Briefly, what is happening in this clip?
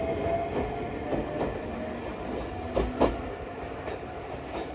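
Iyotetsu 3000 series electric train pulling away from a station. Its motor whine rises in pitch as it gathers speed, and the wheels knock sharply over rail joints a handful of times. The sound fades as it runs off into the distance.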